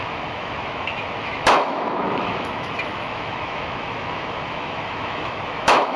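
Two shots from a 9mm pistol fired at an indoor range, about four seconds apart, each with a short echo, over a steady loud rushing background noise. Faint light clinks follow each shot.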